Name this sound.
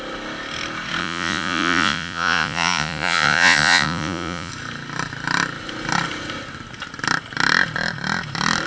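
ATV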